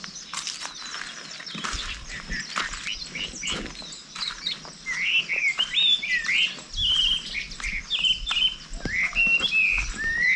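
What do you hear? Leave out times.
Birds chirping.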